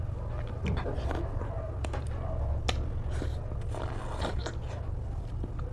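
Close-miked eating: chewing and biting with irregular sharp mouth clicks and smacks, over a steady low hum.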